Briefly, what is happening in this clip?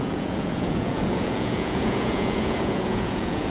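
Armored military trucks running and rolling past, with the engine pitch rising and falling.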